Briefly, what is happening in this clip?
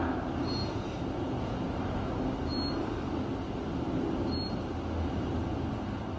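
Kone glass elevator car riding upward: a steady low rumble of the moving car.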